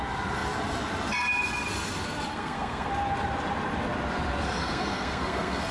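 Low-floor street tram running past at close range on embedded rails: a steady rolling rumble and rattle of its wheels and bogies, with faint high wheel-squeal tones and a brief brighter high tone about one and a half seconds in.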